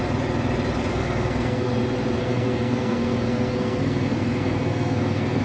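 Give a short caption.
Milling cutter on a large CNC boring and milling machine cutting a chamfer into a steel wheel hub: steady machining noise over the running spindle.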